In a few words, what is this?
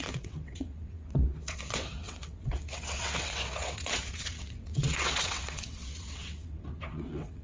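plastic film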